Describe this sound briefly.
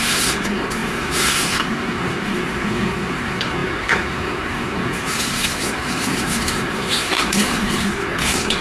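Cardboard packaging being handled: a small box and a rolled corrugated-cardboard sleeve rustling, scraping and clicking faintly and intermittently as the valve is drawn out and the sleeve is unrolled.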